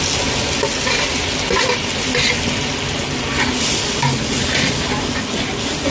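Grated ripe mango sizzling steadily in hot ghee in a frying pan while a steel spatula stirs it, clicking and scraping against the pan several times.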